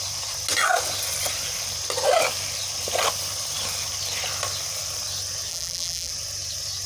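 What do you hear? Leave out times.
Metal spoon scraping and knocking against a pan as cooked okra is stirred and scooped out.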